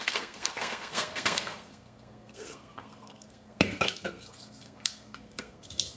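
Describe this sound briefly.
Brown paper takeout bag being crumpled and handled.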